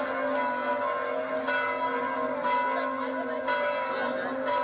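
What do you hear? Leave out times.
Church bells ringing continuously, several bells sounding together in a steady, overlapping peal.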